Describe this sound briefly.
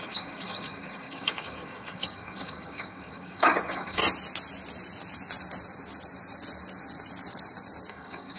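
Sweet appam batter sizzling and crackling as it deep-fries in hot coconut oil in an aluminium kadai.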